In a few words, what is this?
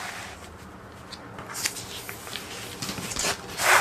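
wallpaper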